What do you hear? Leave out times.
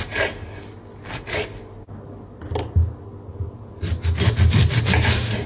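Kitchen knife chopping fresh parsley on a wooden cutting board, a few separate strokes.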